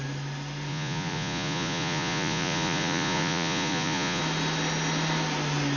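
Bullet Express centrifugal juicer motor running with a steady whirring hum; its pitch drops near the end.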